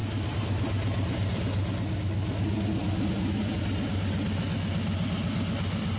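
V-twin cruiser motorcycle engine idling steadily, a low pulsing rumble with no revving.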